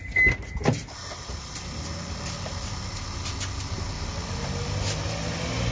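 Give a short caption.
Several clicks and two short high beeps.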